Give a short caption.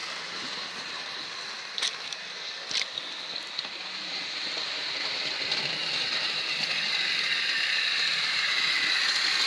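Hornby Henry model locomotive running with three coaches on model railway track.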